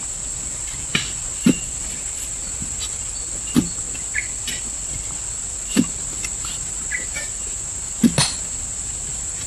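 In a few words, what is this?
digging bar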